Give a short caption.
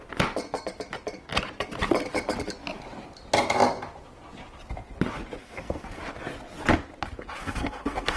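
Cardboard box of an all-in-one liquid CPU cooler being handled and opened by hand: irregular scraping, tapping and rustling of cardboard flaps.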